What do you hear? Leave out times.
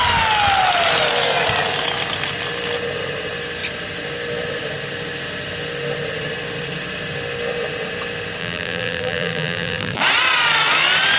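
Handheld electric drill boring a freshly sharpened twist bit through steel angle iron.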